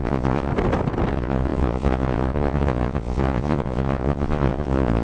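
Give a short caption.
Passenger train running at speed, with steady rumbling and rushing noise, and wind buffeting the microphone.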